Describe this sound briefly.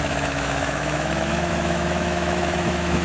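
Rebuilt Willys F-134 four-cylinder F-head engine running on a test stand.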